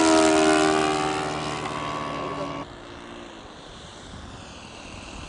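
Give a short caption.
Radio-control model P-47D Thunderbolt's propeller engine passing overhead.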